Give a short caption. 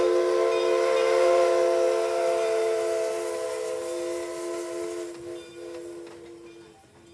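Steam whistle of McCloud River Railroad No. 25, a 1925 Baldwin 2-6-2 steam locomotive, sounding a chord.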